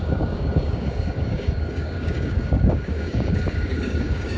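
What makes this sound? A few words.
freight train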